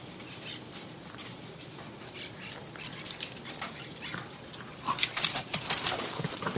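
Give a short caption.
Light footfalls and rustling on grass and dry leaves as a dog runs around a yard.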